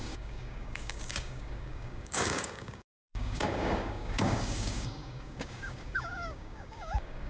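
A young puppy giving several small, high, wavering squeaks and whimpers in the second half. Earlier, a few sharp knocks and clicks are heard.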